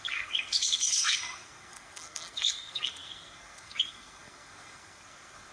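Budgerigar chattering: a quick run of high warbling chirps in the first second and a half, then three short single chirps spaced out over the next few seconds.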